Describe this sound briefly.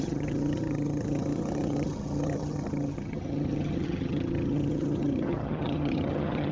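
Suzuki DR-Z125L dirt bike's small single-cylinder four-stroke engine running under way on a trail, its revs repeatedly climbing and dropping, with scattered clatter.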